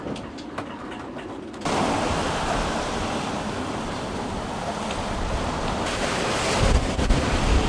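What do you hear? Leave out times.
Inside a sailboat's cabin in a gale, irregular small knocks and clicks.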